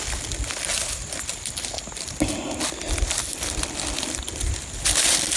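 Dry oak leaves and pine straw rustling and crackling as they are disturbed on the forest floor, with a louder rush of rustling near the end.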